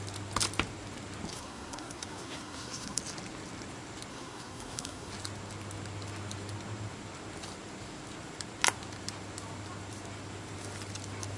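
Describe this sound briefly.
Aluminium-laminate foil pouch of a lithium-polymer battery being folded and pressed by hand: scattered small crinkles and clicks, with a few sharper clicks, over a steady low hum.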